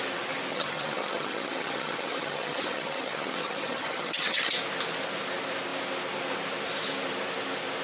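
Aerosol spray paint cans hissing in a few short bursts, with a sharp cluster of them about halfway through and a brief hiss near the end, over a steady low hum.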